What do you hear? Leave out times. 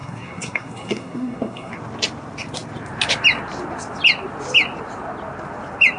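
Western bluebirds calling.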